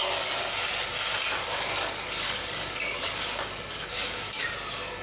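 Metal spatula stirring red lentils in boiling water in a metal kadai, the water bubbling, with a sharp clack of the spatula on the pan at the start and a few lighter taps near the end.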